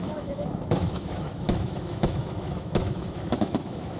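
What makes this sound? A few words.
fireworks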